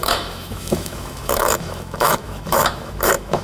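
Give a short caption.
Small hand ratchet with an 8mm socket snugging screws into a plastic inner fender liner.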